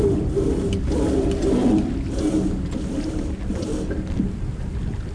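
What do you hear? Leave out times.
Wind buffeting the microphone on a sailboat under way, with water rushing along the hull.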